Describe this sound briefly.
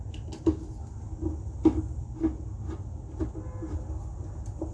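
Screws being turned into a subwoofer cabinet panel with a hand screwdriver: scattered clicks and taps from the screwdriver and screws.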